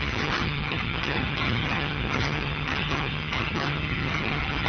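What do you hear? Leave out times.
Passenger carriages rolling past close by: steel wheels running on the rails with a steady rumble and many irregular clacks and knocks over the rail joints.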